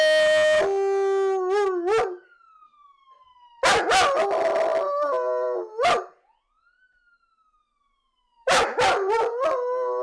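German Shepherd puppy howling in three long howls, each breaking into a wavering, yodelling end. In the gaps between them a faint police siren glides up and down, the sound that sets the dog off.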